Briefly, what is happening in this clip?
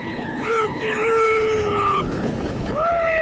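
Riders screaming on a looping steel roller coaster: several yells, two of them long and sliding down in pitch, over wind rushing across the microphone.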